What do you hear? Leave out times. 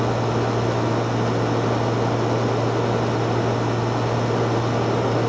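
Steady rushing noise with a constant low hum underneath: wind and riding noise picked up by a mountain-bike action camera.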